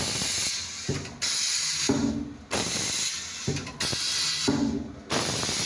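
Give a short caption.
Fully automatic hot foil stamping machine printing on ribbon and cycling by itself: a quick run of repeated hisses.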